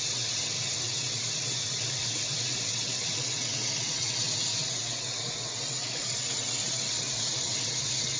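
Kitchen faucet running a steady stream into a stainless steel sink and down the garbage-disposer drain as the drain is tested after a clog was cleared, with a steady low hum underneath. The water shuts off near the end.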